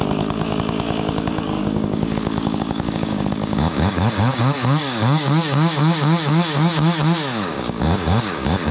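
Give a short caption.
Stihl MS 461 two-stroke chainsaw cutting through a fallen log.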